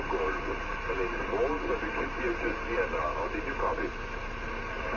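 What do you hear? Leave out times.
Six-metre SSB signal on a ham receiver: steady hiss with a faint, indistinct voice in it. The voice fades in and out, a sign of QSB on a tropospheric path.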